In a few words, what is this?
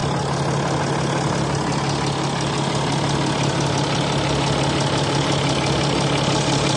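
diesel engine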